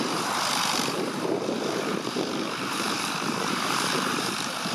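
Piston engine and propeller of a small light aircraft running steadily on the ground.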